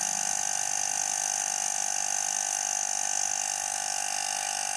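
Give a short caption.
Black Cat 12-volt portable tyre inflator's electric compressor running steadily, pumping air into a car tyre.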